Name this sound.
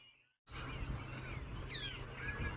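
lorikeet flock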